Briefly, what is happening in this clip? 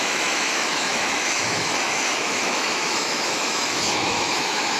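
Handheld hair dryer blowing steadily as short hair on a mannequin head is blow-dried.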